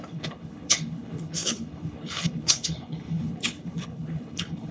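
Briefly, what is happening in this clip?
Close-up eating of snow crab: irregular sharp clicks and crackles of crab shell and chewing.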